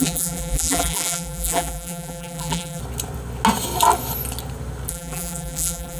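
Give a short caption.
Chopsticks and a spoon clicking and scraping against bowls as potatoes are mashed and mixed into rice and stew sauce, a run of short sharp clinks with a few louder knocks.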